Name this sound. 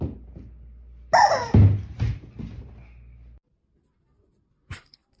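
rubber chicken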